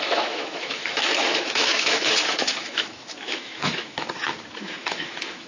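Yu-Gi-Oh trading cards handled on a playmat: light rustling and scattered clicks of cards sliding and tapping, with one sharp tap on the table nearly four seconds in.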